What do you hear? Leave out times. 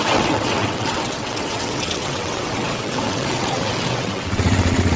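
Rushing floodwater, a steady loud wash of water noise.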